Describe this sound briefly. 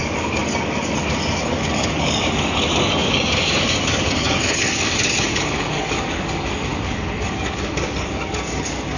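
Diesel-electric locomotive running along the track.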